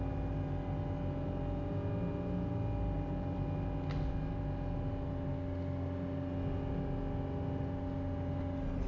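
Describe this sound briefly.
Diesel engine of a John Deere compact track loader running at a steady, constant speed as the machine drives, with a few faint clicks.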